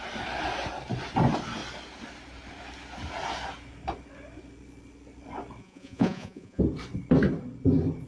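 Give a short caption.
Coconuts being unloaded by hand: a rolling clatter and thuds as they tumble onto a pile.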